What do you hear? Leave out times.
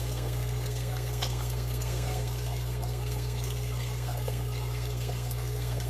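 Steady low hum with a faint trickle of water: an aquarium's pump and filter running.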